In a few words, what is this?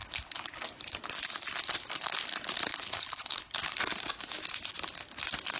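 plastic wrapper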